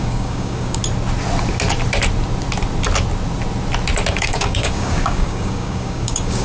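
Typing on a computer keyboard: irregular keystrokes, with a quick run of several keys about four to five seconds in, over a steady low hum.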